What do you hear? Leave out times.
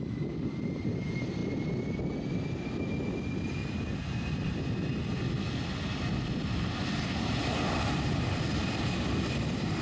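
Airbus A320-214 jet engines (CFM56) running as the airliner moves on the ground.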